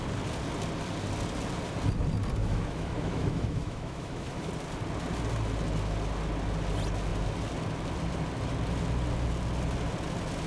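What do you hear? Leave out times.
Car cabin noise at highway speed in the rain: a steady low road and engine drone under the hiss of rain and tyre spray off the wet road.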